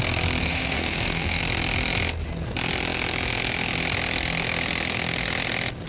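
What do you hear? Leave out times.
Griffon helicopter in flight heard from the open door-gun position.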